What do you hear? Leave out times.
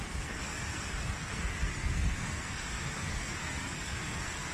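Waterfall.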